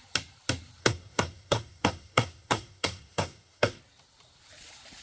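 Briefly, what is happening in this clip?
A hammer driving nails into the wooden frame of a bamboo-slatted shed.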